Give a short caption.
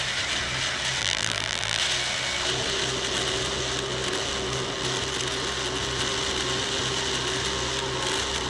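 Dense, steady droning noise with a low hum and hiss, typical of a dark-ambient or noise soundtrack.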